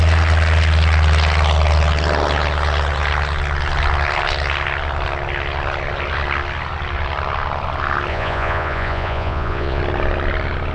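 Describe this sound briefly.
Rutan Long-EZ's piston engine and rear-mounted pusher propeller at takeoff power as the plane lifts off and climbs away.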